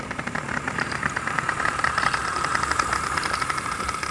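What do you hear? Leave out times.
Model Class 08 diesel shunter running through the station.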